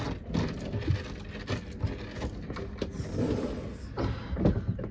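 Soft rustling and scattered small knocks of a toddler handling a plastic sippy cup among clothes in a wardrobe.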